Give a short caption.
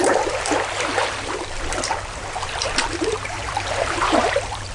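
Danube river water lapping at a sandy shore.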